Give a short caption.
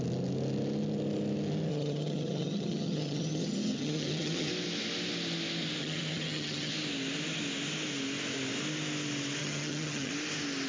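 Heavy super stock pulling tractor's turbocharged diesel engine running flat out under load while pulling the weight-transfer sled.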